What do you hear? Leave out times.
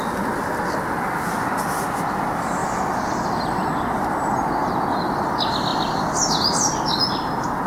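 A steady, unbroken low rumbling noise, which the recordist presents as a disorientating low-frequency noise. Small birds chirp now and then over it.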